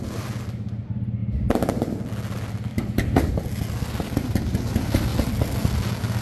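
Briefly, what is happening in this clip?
Electrically fired aerial fireworks display.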